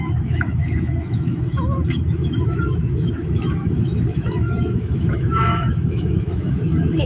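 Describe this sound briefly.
Harbour ambience: a steady low rumble, with faint distant voices and a few light knocks over it.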